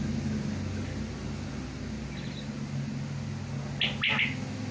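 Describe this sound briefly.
Caged quail (batair) calling.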